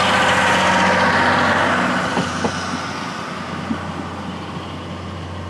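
Train of 12/14 series passenger coaches rolling away along the track. Its wheel-on-rail noise is loud for about two seconds, then fades steadily as it recedes, with a few faint clicks.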